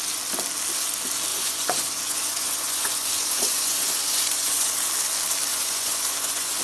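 Diced potatoes sizzling steadily in hot oil in a nonstick kadhai as they are sautéed to crisp, stirred with a wooden spatula that knocks on the pan a few times in the first half.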